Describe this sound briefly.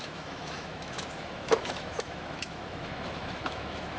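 Diesel shunter approaching slowly at a distance, its engine a steady low-level running sound, with a scattering of sharp, irregular clicks.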